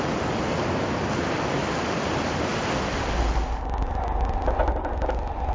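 Rushing surf and spray as a small boat drives through breaking waves, with wind buffeting the microphone. About three seconds in, the hiss drops away to a low rumble with scattered crackles of spray.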